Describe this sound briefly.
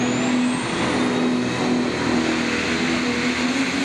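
Turbocharged diesel engine of a Prostock pulling tractor running flat out under load on a full pull.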